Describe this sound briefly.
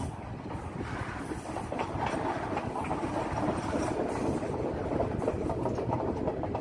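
Passenger train running on rails, a steady rumble of wheels on track with frequent short clacks as the wheels pass over rail joints.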